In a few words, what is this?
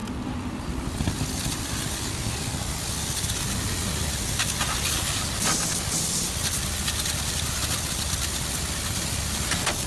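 pressure washer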